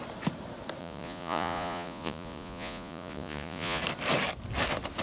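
Utility knife cutting an asphalt roof shingle: a few rough scraping strokes with sharp clicks between.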